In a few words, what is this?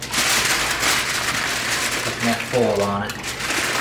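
aluminium foil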